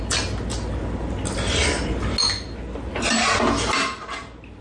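Metal spoons and chopsticks clinking and scraping against bowls and a frying pan during a meal: scattered sharp clinks, with a busier cluster of taps and scrapes about three and a half seconds in.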